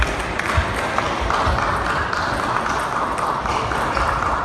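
Table tennis rally: the celluloid ball clicking off bats and table at irregular intervals, over a steady background hiss.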